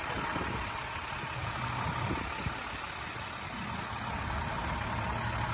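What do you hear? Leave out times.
Diesel engine of a 2009 International 7400 dump truck running steadily, mostly at idle.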